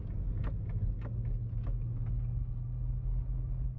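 Car engine and road noise heard from inside the cabin while driving slowly: a steady low hum, with a few light clicks.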